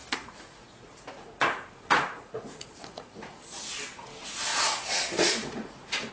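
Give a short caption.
Thin holographic nail-art transfer film being handled: a few scattered clicks.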